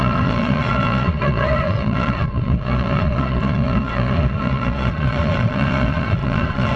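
Lawn-tractor mud mower's small replacement engine running steadily under load while the tractor drives across muddy ground.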